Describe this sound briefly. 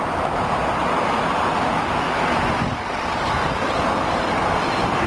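GMC 3500 crew-cab service truck driving past over a dirt lot, its engine running and tyres rolling on the packed dirt, steady throughout.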